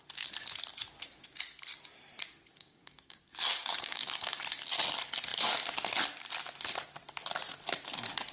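Plastic wrapper of a trading-card pack crinkling and tearing as it is ripped open by hand, in irregular bursts of crackle.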